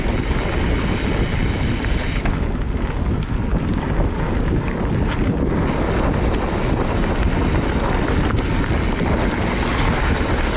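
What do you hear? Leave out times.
Wind rushing over a GoPro microphone as a mountain bike rides fast on a loose, dry dirt trail, with the noise of the ride underneath. It stays loud and steady.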